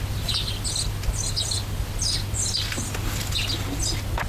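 Small birds chirping in short, irregular high calls, over a steady low hum, with a few sharp clicks near the end.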